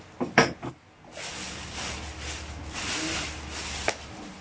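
Clear plastic wrapping crinkling and rustling as a stationary bike's main frame is pulled out of it. A couple of sharp knocks come about half a second in, and a single click near the end.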